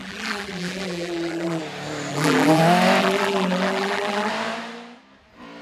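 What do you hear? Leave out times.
Rally car engines revving hard as the cars pass.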